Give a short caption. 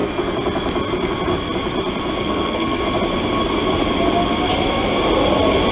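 Bombardier Talent 2 electric multiple unit pulling away from a platform.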